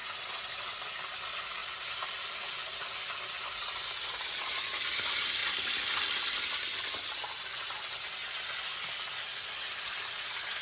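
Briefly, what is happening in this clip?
Beer-battered cod frying in a shallow pan of hot oil.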